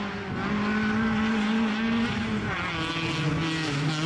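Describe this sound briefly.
Peugeot 206 rally car engine revving hard at full throttle as it approaches and passes. The pitch climbs, dips and climbs again.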